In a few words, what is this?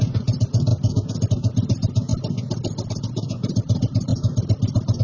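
motorcycle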